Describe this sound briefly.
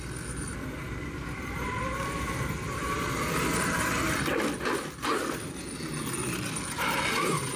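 Castle Creations XLX2 brushless electric motor and gear drive of a 1/5-scale Redcat Rampage MT monster truck, converted from gasoline and running on a 6S battery.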